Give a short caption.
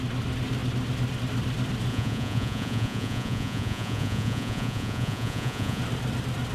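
Claas Lexion combine harvester running under load as it cuts barley: a steady drone of engine and machinery.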